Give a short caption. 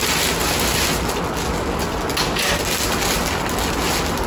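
Clear plastic packaging around a bedding set crinkling as it is handled on the bed.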